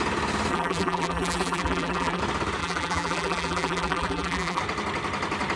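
New Holland 3630 tractor's three-cylinder diesel engine running steadily with a fast, even pulsing clatter, hitched to a trolley loaded with sugarcane.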